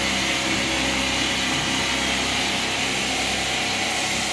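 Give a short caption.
Water-cooled marble-cutting machine running continuously, its blades grinding through marble tiles with a steady, hissing grind that does not let up.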